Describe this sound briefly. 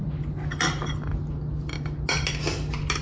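A metal spoon taps, clinks and scrapes against a ceramic bowl and an air fryer basket as a chopped pork mixture is spooned in and spread. The sharp taps are irregular and come in clusters, over a low steady hum.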